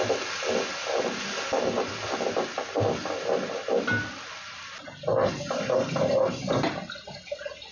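Blended chilli paste sizzling in hot oil in a pan while a spatula stirs and scrapes it in short strokes. The sizzle dies down about five seconds in, around a few sharper knocks and clatters.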